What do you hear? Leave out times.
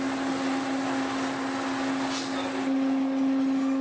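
Noodle-making machine running, its electric motor giving a steady hum over a light mechanical clatter, with a few sharp clicks.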